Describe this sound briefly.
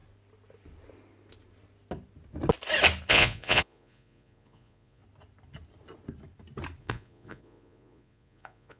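Metal parts clicking and knocking as a Hikoki demolition hammer is put back together, with a few louder short bursts of clatter.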